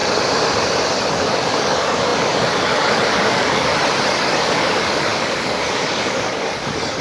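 Heavy sea surf breaking on a rocky shore below a cliff: a steady rushing wash that eases slightly near the end.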